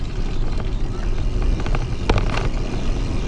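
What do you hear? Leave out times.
Steady low rumbling noise of a bicycle ride: wind on the microphone and tyres rolling on the asphalt path.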